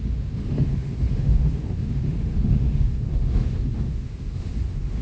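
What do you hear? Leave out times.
Low, steady rumble of a car driving slowly over a rough dirt road, heard from inside the cabin: engine and tyres on the uneven unpaved surface.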